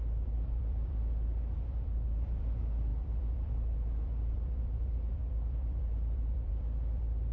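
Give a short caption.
Steady low drone inside the cab of a MAN TGX 470 truck under way: its straight-six diesel engine with tyre and road noise. Two short clicks come through it.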